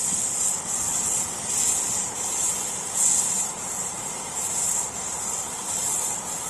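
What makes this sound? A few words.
insect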